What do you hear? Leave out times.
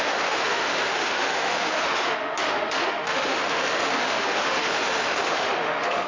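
Celebratory rifle fire into the air, the shots coming so fast they run together into a loud, near-continuous crackle, broken only by a few brief pauses.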